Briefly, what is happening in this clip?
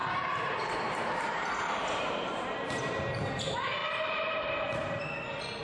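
A volleyball rally in a large, echoing sports hall: the ball is struck by hands several times with sharp smacks, and players shout calls to each other.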